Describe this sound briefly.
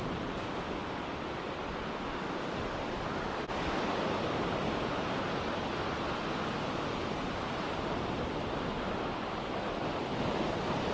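Ocean waves breaking and washing over a rocky reef shelf, a steady surging hiss of surf that swells and eases with each set.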